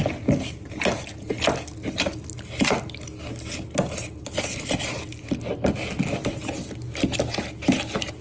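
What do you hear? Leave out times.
Spoon stirring icing sugar and water in a plastic mixing bowl, with frequent irregular taps and scrapes of the spoon against the bowl.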